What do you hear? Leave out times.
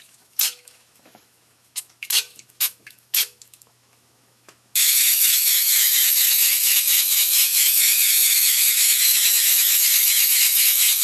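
Aerosol spray-paint can spraying: a few short taps and puffs.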